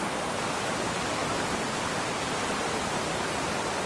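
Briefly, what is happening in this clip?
Steady rushing water of a rocky stream running over rapids, an even, unbroken hiss with no tones or clicks.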